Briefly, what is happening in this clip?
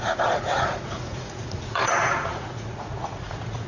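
A knife cutting through a fried-fish sandwich in a seeded bun on a cutting board: a few crunches and taps.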